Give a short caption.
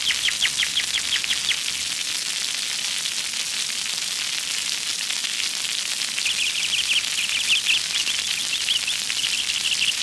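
Steady hiss of falling, splashing water.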